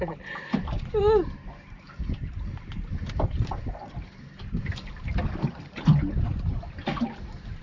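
Wind buffeting the microphone and water splashing against the hull of a small outrigger boat at sea, with scattered short clicks. A brief voice sound comes about a second in.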